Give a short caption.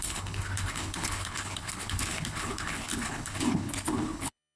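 Wire whisk of an electric stick mixer beating flour into cake batter in a glass bowl, its wires ticking and clattering against the glass in rapid, irregular clicks.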